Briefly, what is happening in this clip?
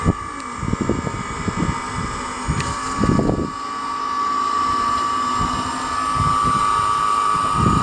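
Maxon tuck-under lift gate deploying.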